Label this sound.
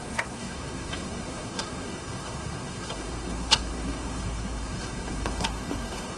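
clicks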